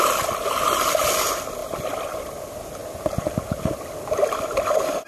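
Sea water sloshing and splashing around people wading in small waves. Near the end a young child's high-pitched whine glides down in pitch.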